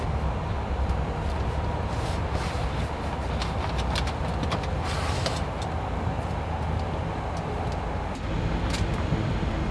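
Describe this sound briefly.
Small wood-burning stove with its fire crackling over a steady low rumble.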